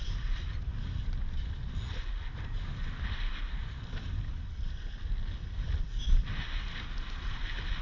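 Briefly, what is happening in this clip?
Laser dinghy sailing hard in 15–20 knot wind: a low wind rumble buffeting the microphone, over a steady hiss of water rushing and spraying along the hull. A few sharp thumps break through.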